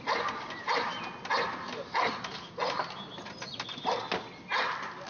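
A dog barking repeatedly at an even pace, about eight short barks, a little under two a second.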